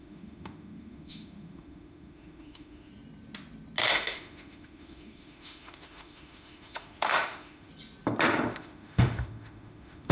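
Hard plastic snapping and clattering as the bottom end cap of an EGO 56V lithium battery pack is worked off by hand: one loud snap about three and a half seconds in, then three more in quick succession over the last three seconds.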